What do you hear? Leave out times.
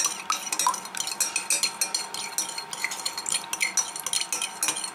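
A teaspoon stirring salt water in a glass bowl, clinking and scraping rapidly against the glass as the salt dissolves.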